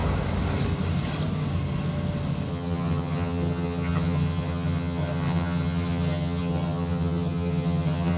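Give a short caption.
Fiat Kobelco EX355 crawler excavator running while it digs gravel: a steady diesel engine and hydraulic hum.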